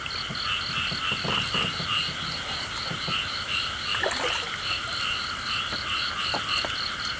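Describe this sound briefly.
Frogs calling in chorus, a fast, even pulsing croak that runs without a break, with a few faint clicks over it.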